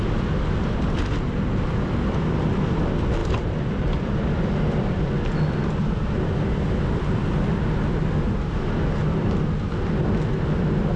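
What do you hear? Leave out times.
Steady wind rushing over an action camera's microphone while riding a bicycle along an asphalt road, a dense low rumble that runs on without letting up.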